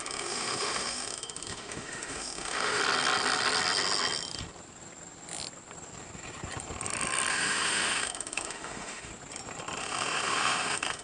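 Fishing reel being wound in four bouts of a second or two each, with a fast mechanical clicking from its gears. The line is snagged on a tree.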